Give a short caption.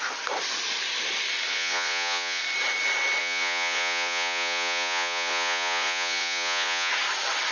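Compressed-air blow gun hissing steadily as it blows dirt out of a lawn mower engine's air filter element, so the filter can be reused rather than replaced.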